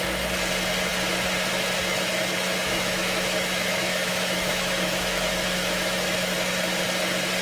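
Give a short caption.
Ninja countertop blender running at high speed on its Extract program, blending a smoothie of fruit with pits, spinach and ice into liquid.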